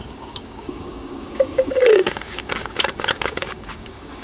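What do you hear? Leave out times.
Light clicks and crunches of handling among dry leaves.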